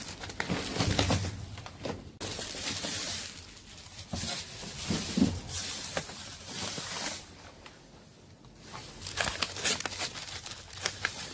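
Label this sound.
plastic bag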